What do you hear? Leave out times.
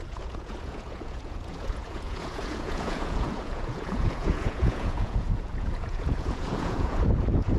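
Wind buffeting the microphone with a heavy low rumble, over small waves washing and splashing against shoreline rocks.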